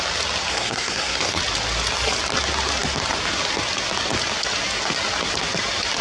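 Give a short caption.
Steady rain falling, an even hiss dotted all through with many sharp drop hits.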